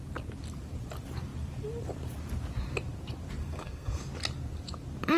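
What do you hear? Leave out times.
Wet, soft clicking of a mouth chewing a large wad of three pieces of bubble gum.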